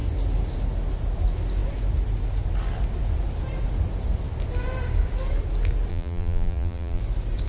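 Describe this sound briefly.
Birds chirping and calling.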